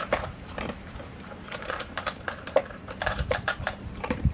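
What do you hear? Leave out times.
Dog working a plastic treat-puzzle toy with its nose and eating the kibble from it: spells of plastic clattering and rattling of lids and cups, mixed with crunching of dry food.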